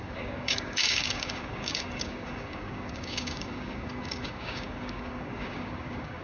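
A few sharp clinks and clicks, the loudest about half a second in, over a steady low hum.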